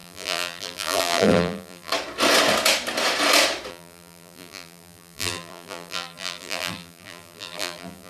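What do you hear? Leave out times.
Nerf foam-dart blasters clacking.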